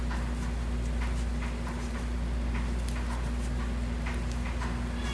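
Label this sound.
cat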